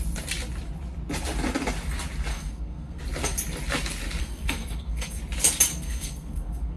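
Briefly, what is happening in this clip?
Metal jewelry (chains, charms and clasps) jangling and clinking as it is rummaged through by hand.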